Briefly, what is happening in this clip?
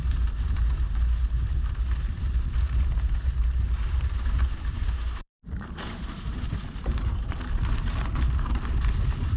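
Mountain bike ridden along a dirt trail, heard from a handlebar-mounted GoPro Hero 8: a steady low wind rumble on the camera's microphone with the hiss and crunch of tyres rolling over dirt and gravel.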